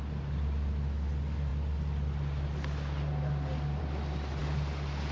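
Small boat's outboard motor running steadily, with wind noise on the microphone.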